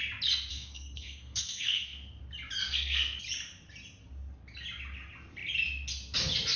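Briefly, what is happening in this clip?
Budgerigars chattering: short, high chirps and calls following one another almost without pause.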